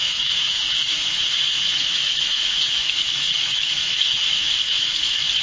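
Kitchen faucet running steadily, water pouring over hair and splashing into a stainless steel sink as shampoo is rinsed out; a constant, even hiss.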